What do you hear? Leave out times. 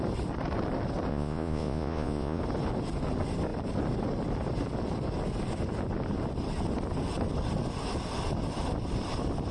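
Wind rushing past the open window of a moving, non-air-conditioned green passenger coach, buffeting the microphone, over the steady running rumble of the train on the track.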